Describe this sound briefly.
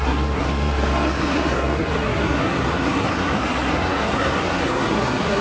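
Procession of diesel farm tractors driving past one after another, their engines running steadily and loudly, with short horn toots now and then.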